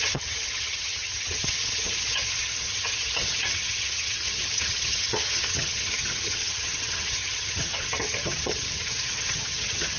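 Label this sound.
frying onions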